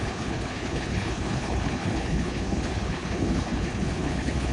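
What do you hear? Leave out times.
Moving commuter train heard from inside the passenger car: a steady low rumble.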